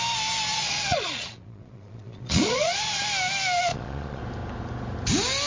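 Small die grinder with an abrasive wheel, cleaning ground connections down to bare metal. It runs with a steady high-pitched whine, winds down about a second in, and spins up again with a rising whine about two and a half seconds in. After a short stretch of low hum it rises again near the end.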